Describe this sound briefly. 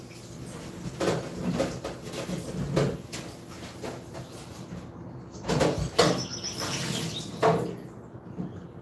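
Okras being washed by hand in a stainless steel kitchen sink: irregular knocks, rattles and splashes throughout.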